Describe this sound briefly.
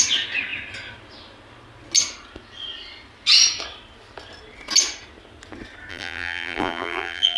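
Lovebirds calling.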